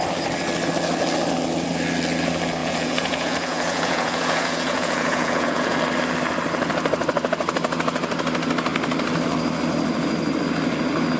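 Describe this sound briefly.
Bell 206 JetRanger helicopter lifting off and climbing away: the steady whine of its Allison 250 turboshaft and the rapid beat of its main rotor at takeoff power.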